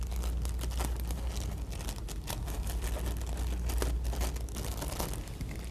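Thin clear plastic stethoscope barrier bag crinkling faintly in many small, irregular crackles as a stethoscope's chestpiece is worked into it by hand.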